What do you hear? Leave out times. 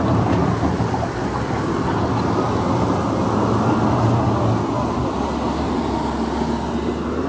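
Wheel loader's diesel engine running close by, over a steady rush of flowing mud and water.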